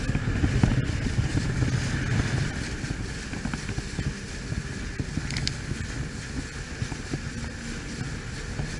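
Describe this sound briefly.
Yamaha WaveRunner personal watercraft running across open water: engine drone mixed with the rush of water and spray along the hull.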